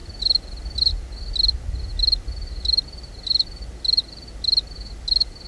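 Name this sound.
cricket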